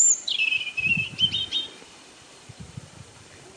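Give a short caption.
European robin singing.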